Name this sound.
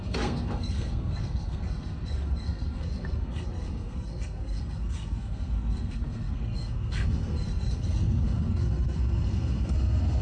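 bird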